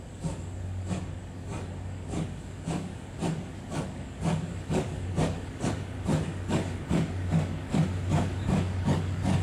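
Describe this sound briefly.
C11 2-6-4T steam tank locomotive working hard.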